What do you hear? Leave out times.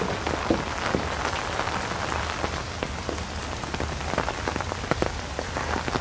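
Easing rain falling steadily, with many individual drops ticking sharply on surfaces close by.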